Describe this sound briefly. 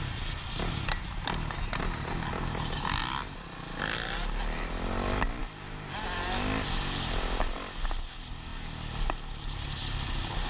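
Motocross dirt bike engines running and revving at riding speed, their pitch rising and falling repeatedly as the throttles are worked.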